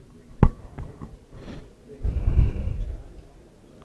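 A single sharp click a little over half a second in, then about a second of breathy rushing noise with a low rumble, like a breath or sniff close to the microphone.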